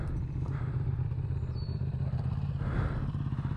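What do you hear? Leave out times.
Motorcycle engine running close to the microphone.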